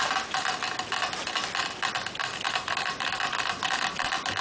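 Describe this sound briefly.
Shih Tzu puppy licking the metal spout of a gate-mounted water bottle.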